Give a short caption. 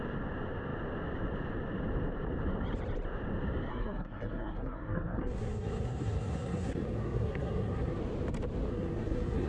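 Whitewater rushing loud and close through a boulder rapid, heard from a kayak. Its tone changes abruptly several times as the recording cuts between cameras.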